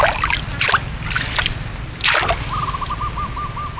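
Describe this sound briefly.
Wading through shallow marsh water and grass.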